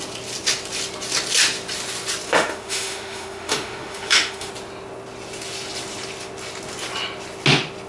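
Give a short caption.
Handling noises from unwrapping a new leather bag: scattered sharp clicks and knocks with rustling as the protective wrapping is pulled off its handles, over a faint steady hum.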